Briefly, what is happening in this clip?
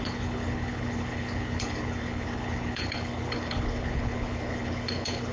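Light clicks of a small metal spoon against a glass jar as fine sand is spooned onto the soil, about eight scattered ticks over a steady faint hum.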